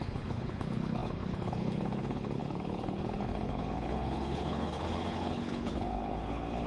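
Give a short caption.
Yamaha F1ZR's two-stroke single-cylinder engine, breathing through a CLD C1 aftermarket exhaust, pulling under throttle while riding, its pitch rising and falling with the revs.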